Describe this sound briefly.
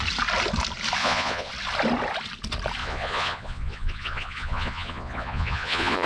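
Shallow muddy water sloshing and splashing as it is churned while searching for fish by hand in mud. It comes in several uneven swells.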